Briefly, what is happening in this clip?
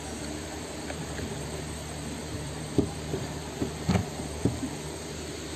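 Plastic parts of a handheld vacuum cleaner being handled and set down on a hard tabletop.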